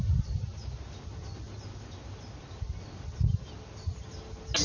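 A single sharp crack of a PCP air rifle being fired, near the end, over a steady high chirping of insects and low wind rumble on the microphone.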